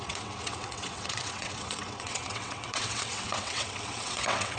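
Beaten egg with chopped fish cake sizzling in hot oil in a stainless steel pot as it is stirred with a spatula. A few sharp clicks of the spatula knocking against the pot, the loudest about four and a half seconds in.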